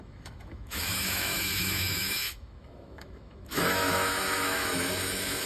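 Makita drill with a 1/8-inch bit pre-drilling pilot holes for screws into a storm door's hinge-side jamb: two steady runs of the motor, about a second and a half and then two and a half seconds long, with a short pause between.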